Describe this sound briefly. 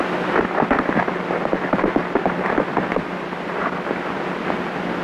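Horse hoofbeats.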